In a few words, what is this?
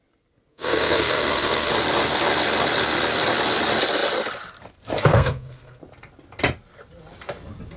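cordless ratchet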